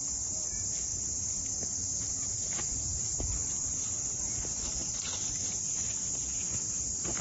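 Steady, high-pitched chorus of crickets, with a few faint clicks and rustles from footsteps and carried sticks.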